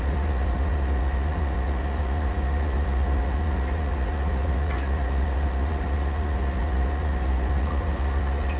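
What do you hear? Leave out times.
Steady low hum and hiss with two constant tones, the background drone of the room and recording setup, with a few faint light clicks scattered through it.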